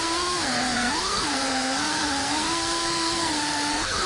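Brushless motors of an FPV racing quadcopter whining loudly in flight, the pitch jumping up and down with the throttle and dropping sharply at the very end. The quad is flying shaky and unstable because of a broken gyro.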